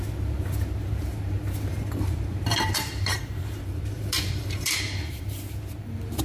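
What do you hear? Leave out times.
Steel parts of an OS Giken twin-plate clutch (clutch plates and flywheel) being handled, clinking and knocking against each other at irregular moments.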